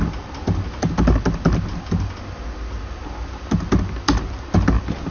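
Computer keyboard typing: quick runs of key clicks, with a gap of about a second and a half in the middle.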